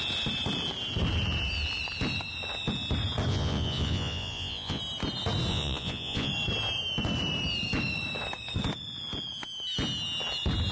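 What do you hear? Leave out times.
Firecrackers and fireworks going off in a dense, steady crackle of bangs.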